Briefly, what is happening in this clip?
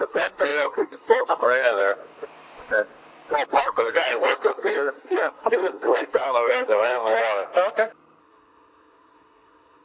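Steady, faint hum of a small single-engine plane's piston engine, heard through the cockpit headset intercom.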